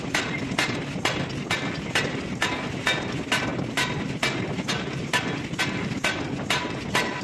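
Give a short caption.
Heavy forging machinery running with a steady drone.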